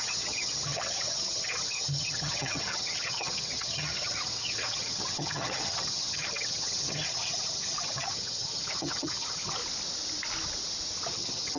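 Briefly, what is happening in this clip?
Wooden rowboat being rowed on calm water: irregular small splashes, drips and knocks of the oars, over a steady high hiss.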